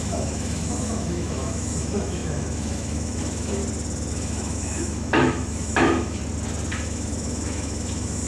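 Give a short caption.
Steady high-pitched insect trilling with a low steady hum underneath.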